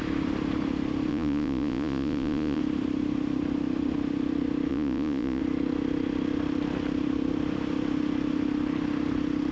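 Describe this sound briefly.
Yamaha WR250R's single-cylinder engine running at a steady speed while riding, over a rough low rumble of wind and road noise.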